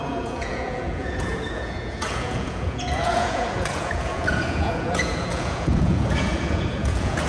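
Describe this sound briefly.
Badminton rackets striking shuttlecocks on several courts in a reverberant sports hall, a quick run of sharp hits with heavier thuds now and then, mixed with short high shoe squeaks on the court floor and players' indistinct voices.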